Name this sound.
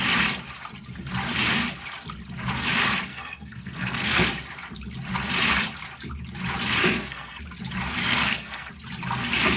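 washing machine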